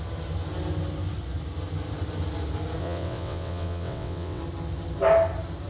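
Small, quiet-built quadcopter with DJI Mini 2 motors and reduced-pitch 5-inch props hovering. It gives a faint steady hum with soft propeller tones drifting slowly in pitch. About a second before the end comes one short, loud pitched cry, the loudest sound here.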